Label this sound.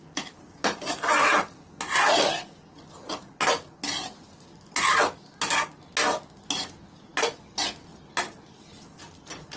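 spoon and pan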